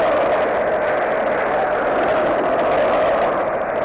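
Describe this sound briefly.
Stadium crowd noise from a large football crowd: a dense, steady din of many voices with a sustained note running through it.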